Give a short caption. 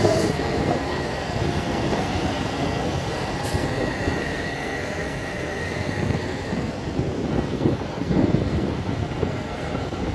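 Fire truck engine running steadily.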